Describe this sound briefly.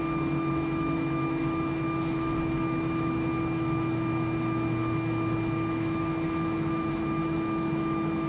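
Airbus A319 cabin noise while taxiing, heard from inside over the wing: the jet engines at idle make a low rumble and a strong steady hum.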